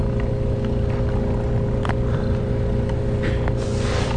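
Small stepper motor salvaged from a computer printer turning a threaded-rod axis, giving a steady whine of two close tones over a low hum. A few faint ticks, and a short hiss about three and a half seconds in.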